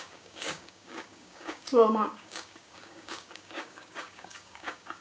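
Crunching and chewing of a crisp raw green vegetable in the mouth, a run of short sharp crunches spread over the few seconds.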